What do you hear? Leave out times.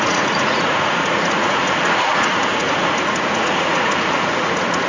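Steady road and engine noise inside the cabin of a car towing a caravan at road speed.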